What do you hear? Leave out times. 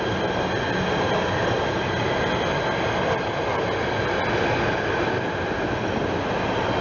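PATH rapid-transit train pulling out of an underground station platform.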